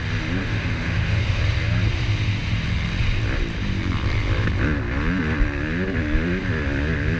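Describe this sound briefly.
Dirt bike engine racing over rough ground, heard up close from the rider's helmet, its revs repeatedly climbing and dropping as the throttle opens and rolls off and the gears change, over a steady hiss.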